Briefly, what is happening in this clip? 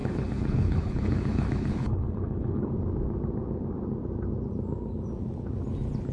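Wind buffeting the microphone over open water: a steady, loud low rumble.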